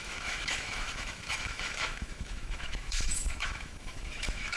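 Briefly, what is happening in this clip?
Latex modelling balloons squeaking and rubbing against each other and the hands as they are twisted and shaped into a balloon rose.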